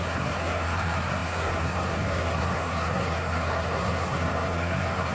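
Scania road-train truck's diesel engine running steadily as it hauls loaded side-tipper trailers, a low, even drone that does not change.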